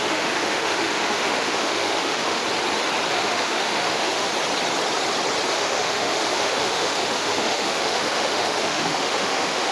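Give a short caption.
Fast mountain creek rushing over rocks as white water, a steady, unbroken rush of water.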